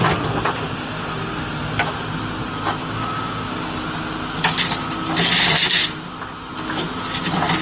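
JCB 3CX backhoe loader's diesel engine running steadily while the backhoe works the bucket over bundles of steel rebar. A few light clicks come through in the first half, and two short noisy bursts come, one about five seconds in and one near the end.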